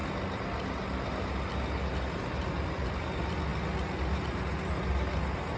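Volvo concrete mixer truck's diesel engine running steadily at a standstill, a deep, evenly pulsing note.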